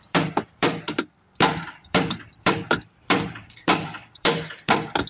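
Repeated hammer strikes on metal, about two a second, each with a short clanging ring, driving a part in until it is fully seated.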